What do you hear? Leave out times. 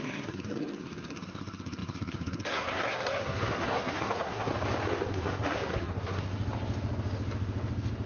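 Honda FourTrax ATV engine running as the plow-equipped four-wheeler is driven through the snow.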